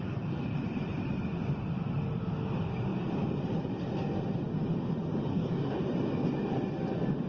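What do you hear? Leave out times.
GBRf Class 66 diesel locomotive's two-stroke V12 engine working as the train pulls away past.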